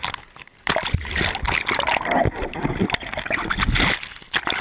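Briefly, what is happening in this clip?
Seawater splashing and churning against a wrist-worn GoPro's waterproof housing in the surf.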